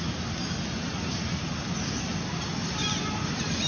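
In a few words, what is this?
outdoor ambience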